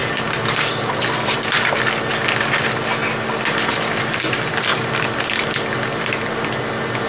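A plastic retort pouch crinkling and crackling in irregular short clicks as it is squeezed and tipped, with thick sauce and a meat patty squishing out into a bowl. A steady low hum runs beneath.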